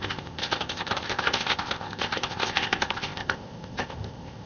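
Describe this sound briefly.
Typing on a keyboard.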